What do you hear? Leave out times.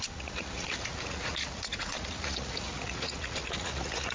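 Close-miked chewing of soft stewed pork: wet smacking and mouth clicks as a man eats.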